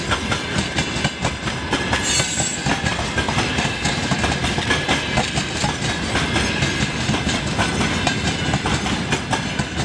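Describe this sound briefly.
Grain hopper wagons of a long freight train rolling past, their wheels clattering steadily on the rails.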